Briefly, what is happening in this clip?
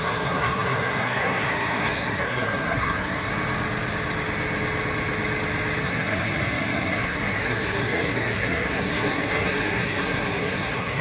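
Diesel engine idling steadily.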